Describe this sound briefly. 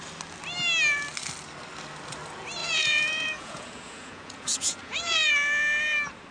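Tabby-and-white street cat meowing repeatedly.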